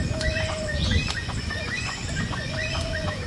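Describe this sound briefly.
Outdoor natural ambience: many small high bird chirps throughout over a steady high tone.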